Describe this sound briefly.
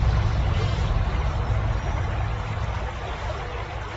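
Steady outdoor ambience.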